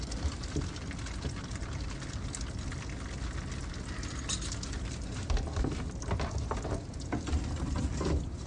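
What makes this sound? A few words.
sink drain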